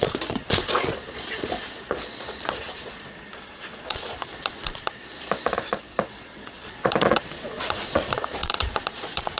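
Irregular taps, clicks and short scratchy rustles of cats' paws and claws moving about on a wooden floor and rug, with a denser scuffle of scratching about six and a half seconds in.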